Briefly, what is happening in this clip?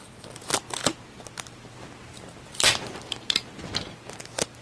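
Clear adhesive tape being pulled, torn and crinkled by hand: scattered short rips and crackles with quiet gaps between them, a few of them sharp and loud.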